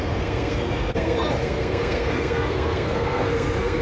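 Outdoor urban ambience: a steady low rumble with a faint steady hum and distant, indistinct voices.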